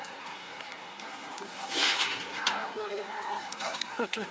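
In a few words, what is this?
human yell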